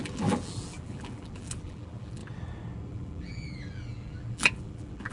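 Spanner clicking against a rusted nut on an alternator's output terminal: a few light taps, then one sharp metallic click about three-quarters of the way through.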